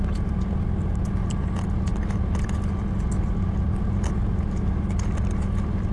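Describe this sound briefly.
Close-up eating sounds: irregular chewing and wet mouth clicks while biting into a barbecue chicken wing held in the hand and stripping the meat off the bone. A steady low hum runs underneath.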